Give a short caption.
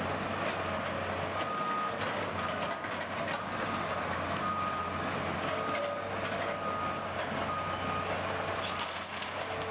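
CAT hydraulic excavator engine running under load as its bucket tears into a wood-frame building, with wood cracking and splintering and debris crashing down.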